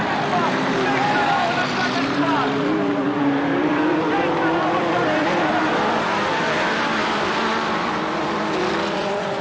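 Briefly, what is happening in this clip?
A pack of midget race cars' engines running at racing speed, their pitches rising and falling as the cars go through the turns and down the straights.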